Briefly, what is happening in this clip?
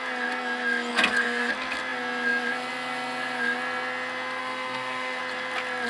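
Bobcat mini excavator's diesel engine and hydraulics running steadily under load, heard from inside the cab.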